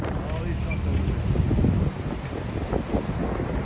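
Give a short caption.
A car idling at a stop with a steady low hum.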